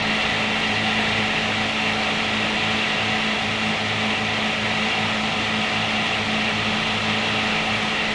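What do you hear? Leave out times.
Steady hum and hiss with no other events: the background noise of an old 1950 film soundtrack between passages of narration.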